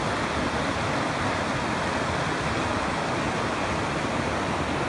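Rocky stream running over stones and small cascades: a steady rush of water.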